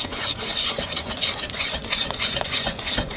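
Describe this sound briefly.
Wire balloon whisk beating a thick egg-yolk and sugar sabayon in a bowl.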